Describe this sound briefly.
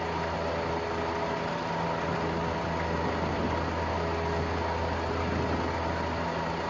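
Heavy engine idling steadily, a constant low drone.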